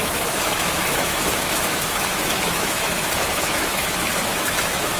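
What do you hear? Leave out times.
Steady rain falling on a roof: a dense, even wash of many small drops that keeps the same strength throughout.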